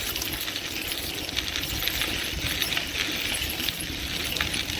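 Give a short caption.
Bicycle tyres rolling fast over a crushed-limestone trail: a steady gritty hiss with fine clinking, over a low wind rumble on the microphone.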